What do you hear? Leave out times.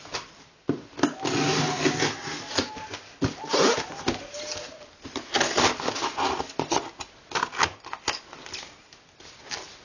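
Cardboard box being opened by hand: packing tape ripped and peeled off in several long rips, with a brief squeal from the tape, and clicks and knocks from the cardboard between them.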